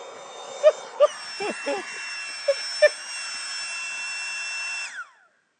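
Small battery-powered air-mattress pump running with a steady motor whine. About half a second in its pitch steps up, as when the pump comes off the pad's valve and runs free. A few short squeaks sound over it, and then the motor is switched off and winds down.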